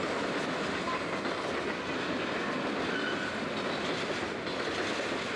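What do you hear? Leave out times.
Freight cars rolling past at a steady speed, their steel wheels clacking rhythmically on the rails.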